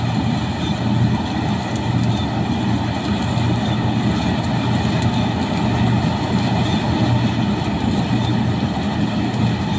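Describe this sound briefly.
Combine harvesters running while cutting barley: a steady drone of the engine and threshing machinery.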